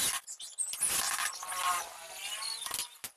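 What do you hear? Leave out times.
Cordless drill-driver running in several short bursts while driving screws into a wooden box, with clicks and clatter of screws and the tool being handled between runs.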